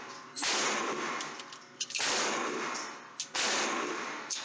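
Three gunshots about a second and a half apart, each ringing on with a long echo, with a few lighter sharp clicks in between.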